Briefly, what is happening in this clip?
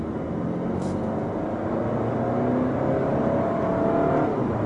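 Audi A4 2.0T's turbocharged four-cylinder engine accelerating, heard from inside the cabin.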